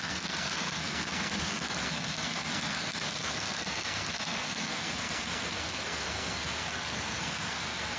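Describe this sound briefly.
OO-scale model train running on the layout's track: a steady hum and rumble of the locomotive's motor and the wheels on the rails.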